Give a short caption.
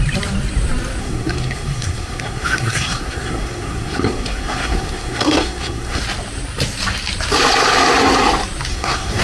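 Kitchen water sounds: water splashing and pouring.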